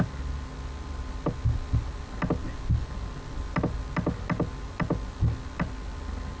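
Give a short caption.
Computer mouse clicking over and over at an irregular pace, single clicks and quick double clicks, over a low rumble.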